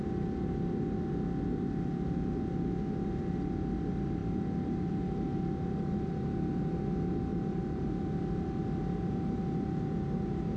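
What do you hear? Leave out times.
Steady loud roar of a Boeing 777-300ER's left GE90-115B turbofan during the climb after takeoff, heard inside the cabin.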